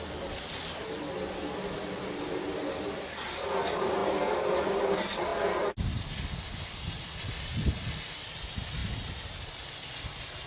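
Garden-hose water spraying from a white PVC wand washer: a steady hiss of spray hitting surfaces, broken by a sudden cut about five and a half seconds in.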